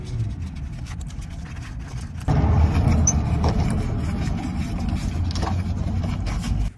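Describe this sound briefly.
Gloved hands rustling and scraping as they handle the new ABS wheel-sensor cable against the suspension.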